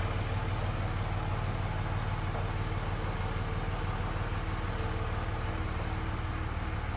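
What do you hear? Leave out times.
Cummins 5.9-litre turbo-diesel inline-six of a 2005 Dodge Ram 2500 running at a steady idle as the pickup backs slowly out.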